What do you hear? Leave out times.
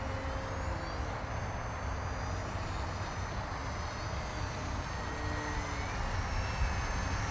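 Small electric RC aerobatic airplane, an E-flite Edge 540 QQ, flying: the electric motor and propeller whine, the pitch rising and falling with throttle and as the plane passes.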